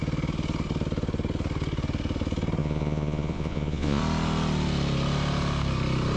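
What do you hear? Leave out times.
Yamaha WR250F dirt bike's single-cylinder four-stroke engine running under way.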